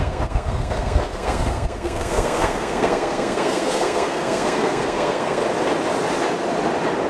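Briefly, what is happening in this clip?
R68 subway train entering an underground station and running along the platform: a steady noise of steel wheels on rail, with faint clicks over the rail joints.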